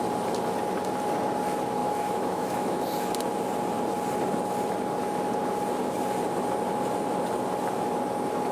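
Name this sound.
boat engine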